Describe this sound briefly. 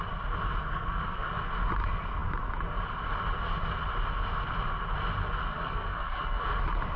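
Bicycle rolling along an asphalt path: steady tyre rumble and wind on the microphone, with a steady whine underneath and a few brief knocks from bumps in the path.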